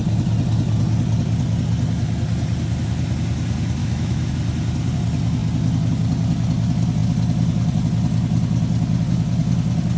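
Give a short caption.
1974 Corvette's carbureted V8 idling steadily, with an even low exhaust pulse.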